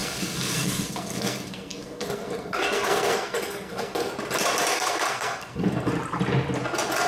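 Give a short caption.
Kitchen faucet running into a stainless steel sink as a metal toy train boxcar is rinsed under it, with clinks and knocks of the car against the sink and faucet.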